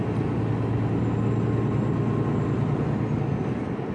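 Steady engine drone and road noise inside the cab of an HGV container truck on the move.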